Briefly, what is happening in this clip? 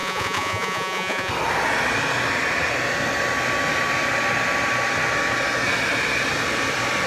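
Revlon handheld hair dryer running steadily, blowing wet acrylic pour paint across a canvas. A thin steady whine sits over the rush of air, which shifts briefly a few times as the dryer is moved about.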